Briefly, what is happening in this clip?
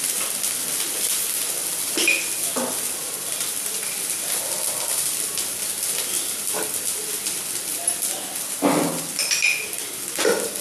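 Cauliflower florets frying in oil in a nonstick pan, a steady sizzle with several scrapes and knocks of a utensil against the pan as they are stirred.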